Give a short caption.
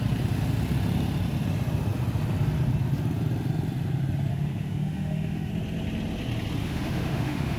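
Road traffic driving past.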